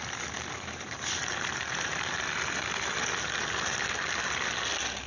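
Small plastic toy tractor and trailer pushed by hand across rough concrete, its plastic wheels giving a steady gritty rolling noise that gets louder about a second in and fades out near the end.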